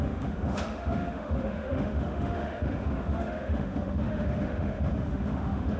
Millerntorstadion, guest fan block - supporters start bengal flares
FC St. Pauli against Werder Bremen, nearby the guest fan block. Before game starts, guest supporters start bengal flares